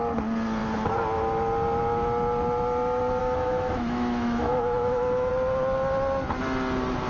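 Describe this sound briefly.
Kawasaki ZX-10R's inline-four engine running under way.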